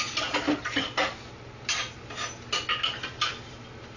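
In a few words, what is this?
tap water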